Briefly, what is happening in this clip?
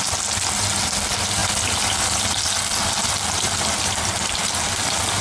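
Potato sticks deep-frying in hot oil in an aluminium pan: a steady sizzle full of fine crackles.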